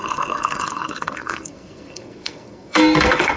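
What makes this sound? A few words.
pouring liquid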